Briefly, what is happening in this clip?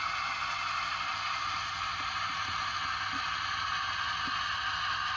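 OO-gauge model diesel locomotives, a Class 08 shunter and a Class 55 Deltic, running along the layout: a steady mechanical running hum that slowly grows louder.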